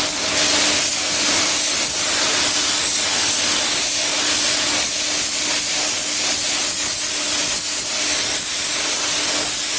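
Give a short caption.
Compressed-air paint spray gun hissing steadily as dark top coat is sprayed onto a VW Beetle convertible body, with a faint steady hum underneath.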